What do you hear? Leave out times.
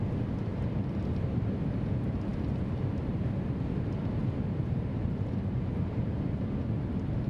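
Loud cabin noise inside a Boeing 787-8 landing: a steady deep rumble of engines and rushing air through the fuselage as it comes over the threshold and rolls out on the runway.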